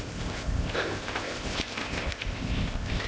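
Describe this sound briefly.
Mountain bike riding a dirt and stone singletrack: wind rushing over the camera microphone with a low rumble, tyres rolling over dirt and loose stones, and a few sharp clicks and rattles from the bike.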